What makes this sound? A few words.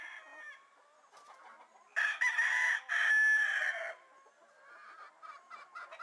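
rooster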